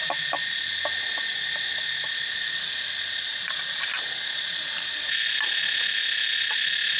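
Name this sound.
spatula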